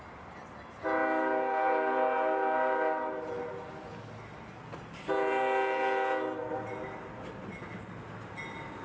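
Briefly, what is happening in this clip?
CSX freight locomotive's air horn sounding several blasts for the grade crossing.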